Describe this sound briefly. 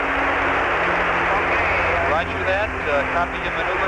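Archival Apollo space-to-ground radio heavy with static: a steady hiss and low hum, with faint, indistinct voices underneath.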